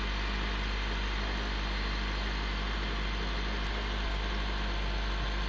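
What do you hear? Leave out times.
Steady low background rumble and hiss, unchanging throughout, with a couple of faint ticks.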